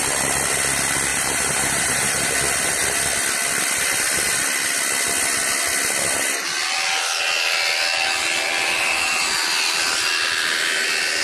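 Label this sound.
hammer drill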